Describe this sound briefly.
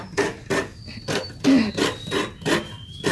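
A half of a dry, mature coconut scraped by hand against a coconut grater blade.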